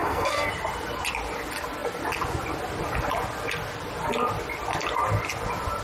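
Fingers mixing rice and Malabar spinach on a metal plate: faint scattered clicks and soft squishes, roughly one a second, the loudest about four seconds in.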